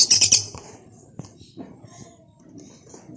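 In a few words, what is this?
lovebird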